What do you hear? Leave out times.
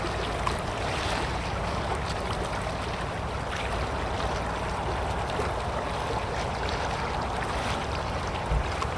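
Steady shoreline ambience: lough water lapping against rocks, with a low rumble of wind.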